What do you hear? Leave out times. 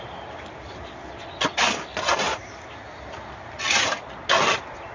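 Steel shovels scooping and scraping through a pile of sand-and-gravel mix on a concrete floor, turning it over by hand.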